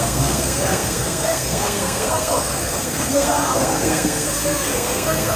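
Indistinct background voices over a steady hiss.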